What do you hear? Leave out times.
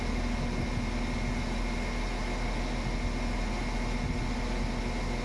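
GBRF Class 66 diesel locomotive's EMD 710 two-stroke V12 engine running at low power as it approaches slowly: a steady, even hum with a low drone.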